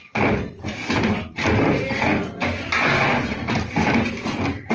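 Hands kneading a big batch of dough in a large metal bowl: repeated pushes about once a second, with the bowl rubbing and knocking against the countertop.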